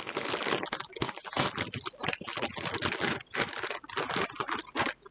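Plastic crisp bag crinkling and crackling as it is handled and pulled open, a dense run of crackles that stops about four and a half seconds in.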